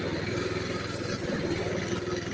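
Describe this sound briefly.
Mini bike's small engine running steadily as it rides along.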